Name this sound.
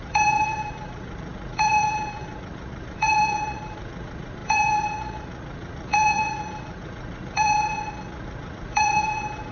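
freight train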